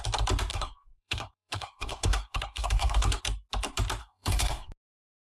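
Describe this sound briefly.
Keyboard typing: rapid runs of key clicks in bursts with short breaks.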